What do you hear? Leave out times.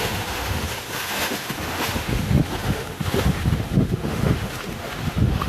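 Wind buffeting the microphone over the hiss and slap of choppy water against a hull.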